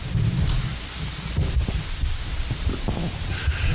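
Soft, irregular low thumps and rumble picked up by the microphones, with a few sharper knocks about one and a half seconds in and again about three seconds in.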